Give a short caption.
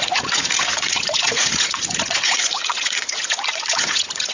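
Water trickling and splashing steadily, a dense, irregular patter of small splashes.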